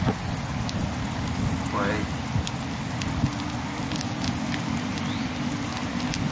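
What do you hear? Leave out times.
A small fire lit as the ignition for an acetylene-oxygen plastic-bag bomb, burning with scattered crackles and pops over a steady background hiss.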